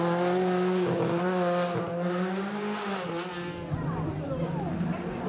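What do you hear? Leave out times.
Small hatchback race car's engine revving hard, its pitch climbing and dropping again and again as it shifts gear and lifts off for the cones.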